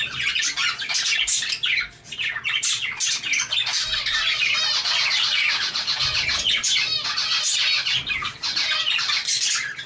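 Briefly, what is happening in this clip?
A group of budgerigars calling continuously: a busy chatter of chirps and short, sharp squawks.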